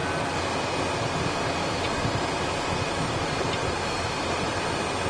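Cessna Citation I's twin Pratt & Whitney JT15D turbofans running at low taxi power, heard inside the cockpit as a steady rush with a faint high whine.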